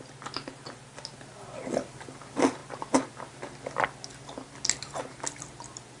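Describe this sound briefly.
Maltesers soaked in cream being bitten and chewed: a scatter of short, crisp crunches and wet chewing.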